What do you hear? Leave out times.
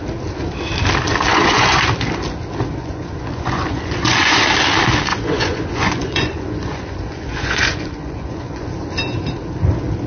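Dry crinkling rustles in several short bursts.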